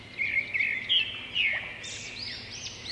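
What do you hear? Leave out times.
Birds chirping in bursts of quick, high calls over a faint steady hum.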